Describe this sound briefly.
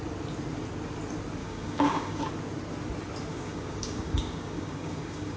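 Metal fork clinking against a stainless steel frying pan and plate as fried dumplings are lifted out of the oil.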